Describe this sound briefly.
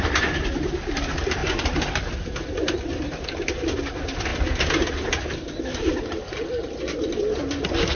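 Racing pigeons cooing almost without a break, a low wavering coo that keeps going throughout. A low rumble and a few light clicks run underneath.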